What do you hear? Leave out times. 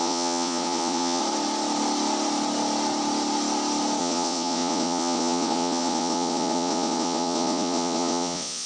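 Compressed-air spray gun spraying PU wood polish: a steady, loud hiss of air and atomised finish.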